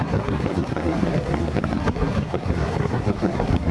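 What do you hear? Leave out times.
FPV quadcopter's motors and propellers whirring steadily, with a faint low hum, picked up by the camera on board the drone.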